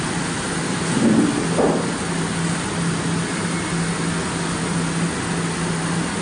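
An 800 L double planetary cooking mixer kettle running while it cooks chili sauce: a steady mechanical noise with a low hum that cuts in and out. A brief louder knock comes about one and a half seconds in.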